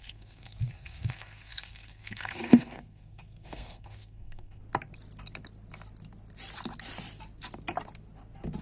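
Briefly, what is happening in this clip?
Water pouring and splashing over broccoli florets in a bowl as they are soaked and rinsed.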